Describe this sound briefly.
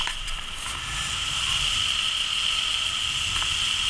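Airflow buffeting a camera microphone in flight under a tandem paraglider.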